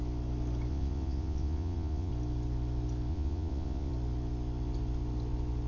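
Aquarium pump humming steadily, with faint scattered ticks of water and bubbles over it.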